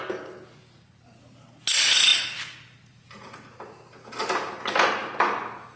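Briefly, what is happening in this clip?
Cut-off section of a steel truck frame rail being worked loose and taken down: a series of metal clanks, scrapes and bangs.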